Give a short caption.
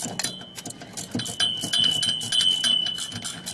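Socket ratchet wrench clicking in quick repeated runs as a bolt is turned under the car, with a high metallic ring.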